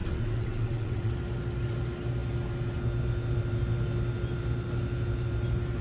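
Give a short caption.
Outdoor air-conditioning unit running: a steady low hum with a fainter even tone above it.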